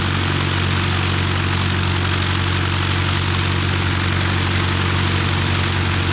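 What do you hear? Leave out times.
Piper PA-28-180 Cherokee's four-cylinder Lycoming O-360 engine and propeller running at low power on the ground, a steady, loud note.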